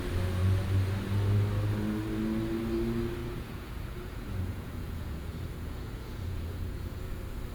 Zhongxing Rd., Fangliao Township - Late night street
Night outside the convenience store, Late night street, Traffic sound, Truck unloading, Truck unloading
Pingtung County, Taiwan, March 2018